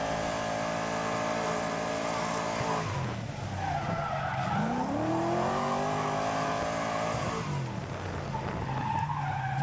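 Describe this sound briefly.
A few clicks.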